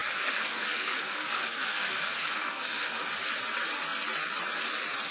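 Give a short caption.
Bathtub tap running, a steady rush of water pouring into the bath.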